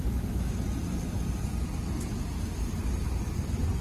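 Steady low rumble of engine and tyre-on-road noise inside a moving van's cabin at highway speed.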